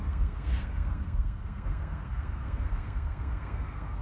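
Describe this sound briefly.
Loose-fill insulation being blown out of an insulation-blower hose: a steady rushing hiss of air carrying the fill.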